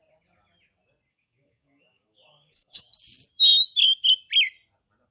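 Oriental magpie-robin (kacer) singing a quick run of loud, high whistled notes with rising and falling slides, starting nearly two and a half seconds in and lasting about two seconds.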